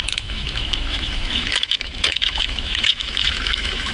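Handling noise as a carp rod and reel are grabbed on a bite: rustling and clicking, with two sharp knocks about halfway through.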